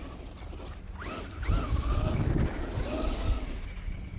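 Traxxas Rustler 4x4 RC truck's electric motor and geartrain whining, rising and falling in pitch as the throttle is worked over the dirt humps. Loud low thuds come through in the middle of the run.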